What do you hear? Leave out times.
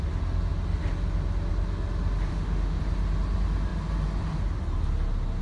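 Scania N230UD double-decker bus's diesel engine running steadily with a deep low rumble, heard from on board.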